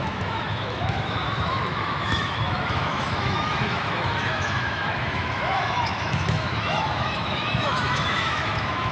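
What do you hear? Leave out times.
Volleyball-hall din.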